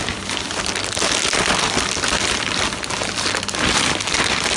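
White plastic mailing bag crinkling and rustling in irregular bursts as it is handled and pulled open, loudest about a second in and again near the four-second mark.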